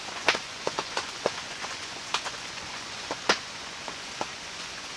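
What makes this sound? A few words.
rain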